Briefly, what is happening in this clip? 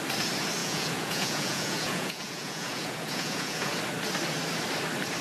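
Automatic file folder making machine running.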